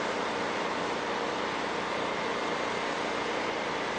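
Siemens Charger diesel-electric passenger locomotive idling steadily, a constant engine hum with a faint high whine.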